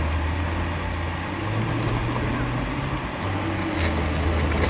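Car engine and road noise droning inside the cabin as picked up by a dashcam, the low hum shifting pitch a few times, with a couple of sharp clicks near the end.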